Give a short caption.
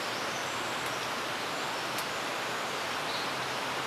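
Steady rushing of a mountain stream, with three brief light clicks spread through it.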